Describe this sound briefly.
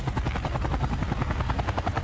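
Camera drone's propellers running steadily in hover: a continuous low, fluttering hum.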